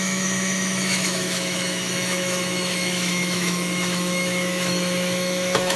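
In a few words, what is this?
juicer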